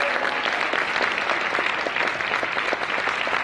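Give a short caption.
Theatre audience applauding, many hands clapping at a steady level.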